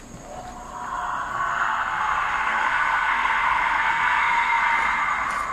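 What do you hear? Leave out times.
A clay skull whistle of the pre-Hispanic 'death whistle' kind, blown in one long breath.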